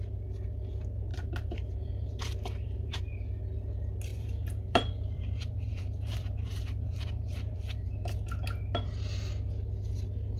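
Light scattered clicks and taps from a silicone pastry brush glazing dough in metal baking rings, one sharper tap about four and a half seconds in, over a steady low hum.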